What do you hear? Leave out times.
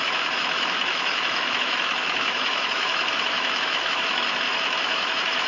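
A fire engine's engine idling steadily, without change.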